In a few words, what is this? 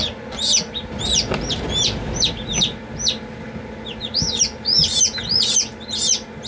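chick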